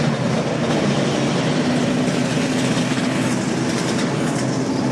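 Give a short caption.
Classic racing motorcycles running in a pit lane over a steady din of engines.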